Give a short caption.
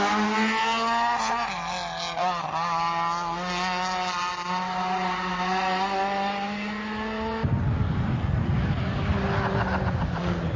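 Rally car engines running at high revs, a strong steady note that rises and dips a little.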